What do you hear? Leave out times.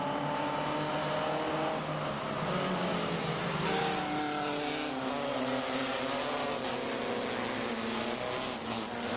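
A pack of open-wheel single-seater race cars running at full throttle.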